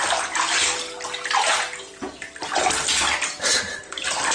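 Baby splashing water with his hands in a plastic infant bathtub: a run of separate splashes, about six in all.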